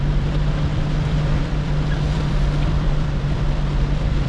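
Inside the cab of a 2010 Toyota Hilux pickup driving in pouring rain: a steady engine drone under a hiss of rain and wet-road tyre noise.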